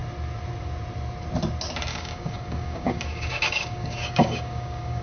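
Handling clicks and metal clinks as the coat-hanger-wire hinge pin is pulled from the plastic airsoft grip handle on the yagi antenna's boom and dropped on the table. There are several short bursts of clicking, the sharpest a second before the end, over a faint steady hum.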